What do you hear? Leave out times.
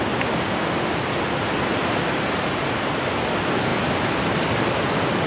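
Ocean surf breaking along a sandy beach: a steady, even rush of waves.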